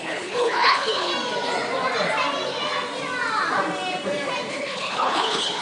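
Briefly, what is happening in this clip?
Young children talking and calling out over one another, several high voices overlapping.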